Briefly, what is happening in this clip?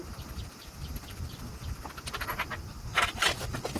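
Scattered metallic clicks and clinks of hand tools and loose steering hardware while a scooter's front fork is worked free.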